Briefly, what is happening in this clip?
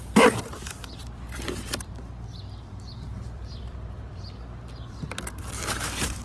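Packaging being handled during an unboxing: a cardboard box and styrofoam packing moved about and plastic bags crinkling, with scattered scrapes and knocks over a steady low rumble.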